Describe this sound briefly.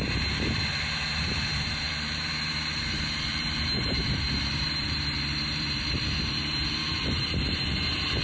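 Landini Mythos tractor's diesel engine running steadily.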